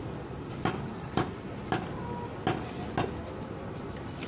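Large butcher's knife chopping through goat liver and striking a round wooden chopping block: five sharp knocks about half a second apart, stopping a little past the middle.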